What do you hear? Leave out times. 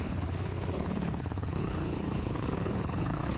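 Yamaha YFZ450R quad's single-cylinder four-stroke engine running hard at race pace, its pitch rising and falling as the throttle is worked.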